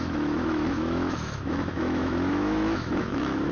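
Motorcycle engine running while riding, its note rising and falling with the throttle.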